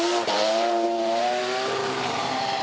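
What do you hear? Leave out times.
RE Amemiya's three-rotor turbo RX-7 D1 drift car sliding through a corner: the rotary engine's revs dip, climb and hold high while the rear tyres spin and squeal in a cloud of smoke.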